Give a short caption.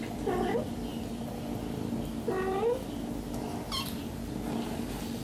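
Kittens mewing while nursing.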